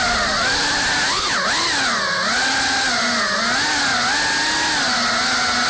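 FPV quadcopter's brushless motors and propellers whining close to the onboard camera's microphone. The pitch swoops up and down with the throttle, then settles to a steadier hum for the last second or two.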